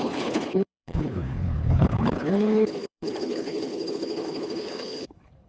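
Sonalika 42 DI RX tractor's diesel engine running as it tows a trolley, in short clips joined by abrupt cuts; about two seconds in the engine note rises as it revs. A little after five seconds the engine sound stops abruptly, leaving a few faint light clicks.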